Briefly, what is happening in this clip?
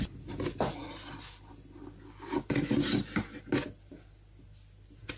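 A spoon adding plain flour to a wooden bowl: a handful of short scrapes and light taps.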